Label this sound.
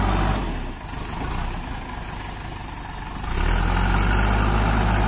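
backhoe loader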